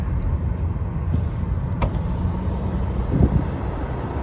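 Steady low rumble of a car heard from inside the cabin, with a sharp click about two seconds in.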